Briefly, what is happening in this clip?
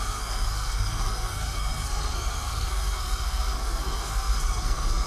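Gas brazing torch flame hissing steadily while it heats an aluminium-to-copper refrigerator tube joint and filler rod is melted onto it.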